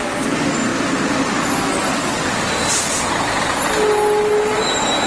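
Road vehicle noise, steady and close, with a short hiss about two and a half seconds in and again at the end.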